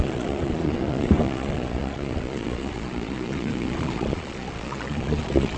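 Wind gusting over the microphone, with small waves lapping in shallow lagoon water; a steady rush with a few brief louder buffets.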